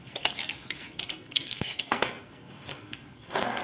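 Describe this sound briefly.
Hands handling a steel tape measure on a plywood sheet: scattered clicks, scrapes and rustles, with a few longer scraping sounds.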